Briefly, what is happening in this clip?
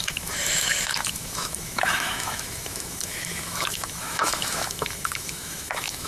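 A wooden ladle scooping snake soup from a metal wok into a clay bowl: scattered knocks and scrapes of the ladle on the wok and bowl rim, with the broth splashing as each ladleful is poured.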